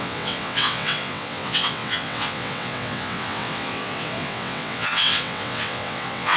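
Metal spoon clinking against cookware: a few light clicks, then two louder ringing clinks near the end.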